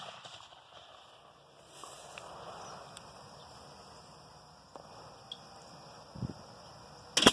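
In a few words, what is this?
propane cannon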